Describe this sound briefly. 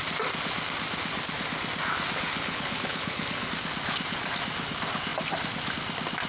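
Slices of beef sizzling steadily in butter and fat in a large wok. Several sharp clicks are scattered through.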